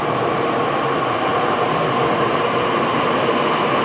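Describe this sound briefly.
Tokyu 7000 series electric train approaching through the tunnel into an underground station, its rumble growing steadily louder as it nears.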